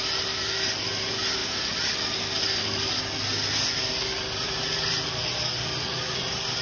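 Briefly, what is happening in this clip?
Small electric gear motor of a toy walking robot running steadily, a whine with gear clatter as its legs step, with a few faint clicks now and then.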